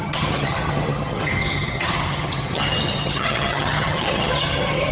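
Badminton rally: about half a dozen sharp racket strikes on the shuttlecock, with court shoes squeaking briefly on the hall floor between the hits.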